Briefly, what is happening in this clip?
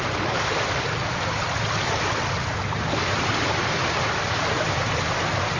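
Surf on a rough, stormy sea.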